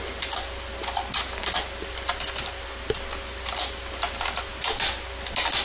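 Typing on a computer keyboard: light keystroke clicks at an irregular pace, with short gaps between bursts, as a line of text is entered.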